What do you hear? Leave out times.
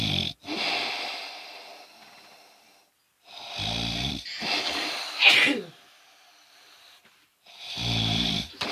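Loud, regular snoring.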